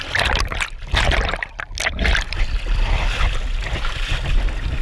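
Seawater splashing and sloshing right at the microphone as a swimmer climbs onto the rear deck of a jet ski: a few loud splashes in the first two and a half seconds, then a steady wash of water.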